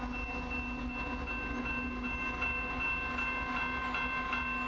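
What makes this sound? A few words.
crossing bell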